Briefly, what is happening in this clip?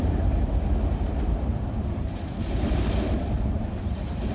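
Diesel engines of a BR Class 09 shunter and Class 33 locomotive 33002 running with a steady low drone.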